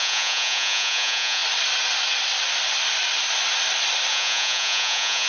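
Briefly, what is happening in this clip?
Oster power pipe threading machine starting up and spinning 1/2-inch black steel pipe while a wheel pipe cutter is tightened down on it, a loud steady metallic scraping hiss over the motor's low hum.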